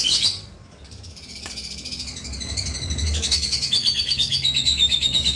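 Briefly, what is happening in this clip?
Caged lovebird singing in full voice.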